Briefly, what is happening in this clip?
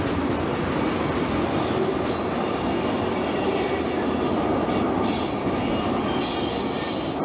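Freight train of ethanol tank cars rolling steadily past: a constant rumble of steel wheels on rail, with high-pitched wheel squeal coming and going and scattered clicks as wheels cross rail joints.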